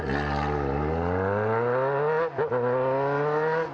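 Yamaha XJ6's 600 cc inline-four engine pulling away and accelerating, its pitch rising steadily, then a quick upshift about two and a half seconds in, after which it climbs again from a lower note.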